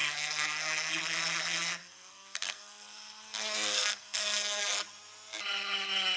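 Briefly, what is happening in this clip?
Flexible-shaft rotary carving tool, its speed set by a foot pedal, burring into plaster.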